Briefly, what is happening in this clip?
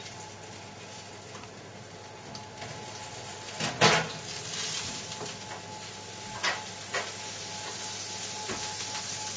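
Food sizzling on a hob.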